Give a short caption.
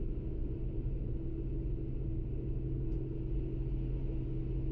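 Lint 41 diesel railcar running at speed, heard from inside the driver's cab: a steady rumble of engine and wheels on rail, with a constant low drone and a held higher hum.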